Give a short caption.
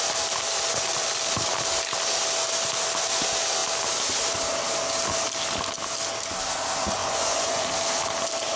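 Hart stick vacuum running with a steady whine while small debris crackles and rattles up the wand as it is sucked off the carpet.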